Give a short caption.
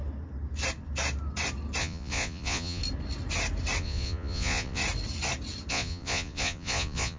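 Aerosol spray paint can spraying: one long even hiss.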